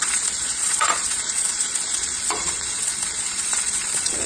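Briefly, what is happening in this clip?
Chopped red onion and garlic sizzling in oil in a stainless steel pan.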